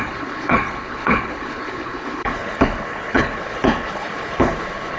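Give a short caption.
A hand tool striking wood over and over.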